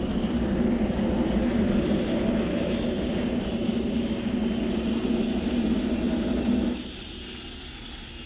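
Cessna Citation II business jet's twin turbofan engines running loud as it rolls along the runway after landing. The roar drops suddenly about seven seconds in.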